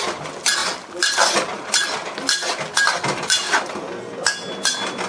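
Metal wok spatula and ladle scraping and clanking against a wok while stir-frying prawns, in strokes of roughly two a second.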